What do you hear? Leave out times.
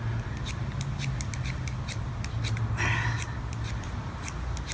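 Ferro rod being struck with a metal striker: a run of short scrapes.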